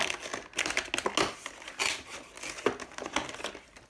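Cardboard advent calendar door being torn open along its perforations and the contents pulled out: a run of irregular tearing and crinkling crackles, the loudest about one and a half seconds in.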